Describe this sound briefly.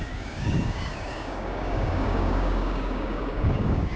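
FPV quadcopter flying close by.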